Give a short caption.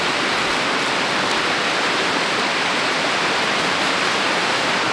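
Steady rush of a fast-flowing river running over rapids, an even hiss of water throughout.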